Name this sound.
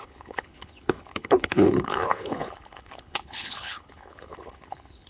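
cooking pot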